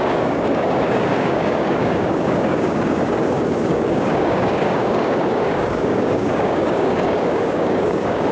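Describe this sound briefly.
Rough surf breaking and washing up a sandy beach in strong wind: a steady, unbroken wash of waves whose loudness hardly changes.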